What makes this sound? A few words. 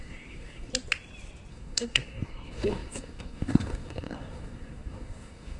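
clicker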